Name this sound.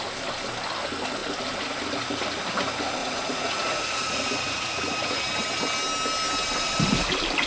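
rooster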